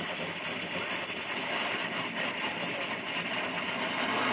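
Cars idling at a street-race start line, a steady rumbling noise with no revs or launch.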